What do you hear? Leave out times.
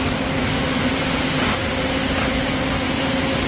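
Steady hiss of flux-cored arc welding equipment on steel plate.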